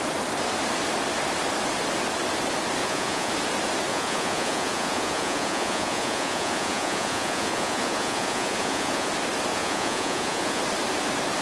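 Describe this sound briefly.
Whitewater rapid rushing loud and steady: a continuous, unchanging roar of churning water.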